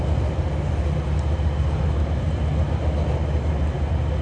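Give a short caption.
Train of coal hopper wagons rolling past: a steady low rumble of wheels on rail that slowly fades.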